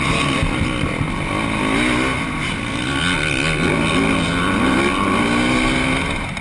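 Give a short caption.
Motocross bike's engine heard from the rider's helmet camera, revving up and down under hard riding.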